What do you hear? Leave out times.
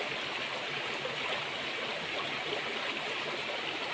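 Stream water running steadily, an unbroken rush of flowing water.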